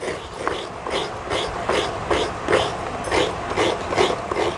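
Fresh coconut being grated by hand: an even rhythm of short scraping strokes, about two or three a second.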